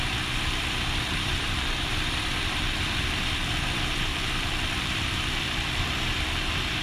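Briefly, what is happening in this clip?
Motorcycle engine running at a steady cruising speed under heavy wind rush on the microphone.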